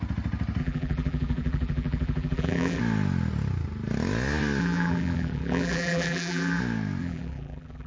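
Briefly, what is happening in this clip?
Bajaj Pulsar RS200's single-cylinder engine running without its silencer, out of an open exhaust pipe: it idles.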